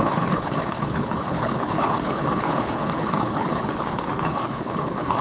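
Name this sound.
tornado wind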